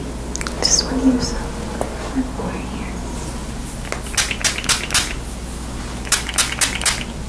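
A hand-held spray bottle misting in two quick sets of four short sprays, the sets about two seconds apart, after some soft rustling.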